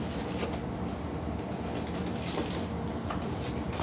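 Hands handling and opening a small cardboard box: faint rustling with a few light clicks and scrapes of the cardboard, the loudest near the end.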